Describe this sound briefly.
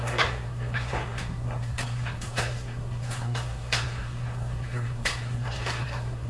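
Irregular clicks, knocks and short scrapes of day bed frame parts being handled and bolted together, over a steady low hum.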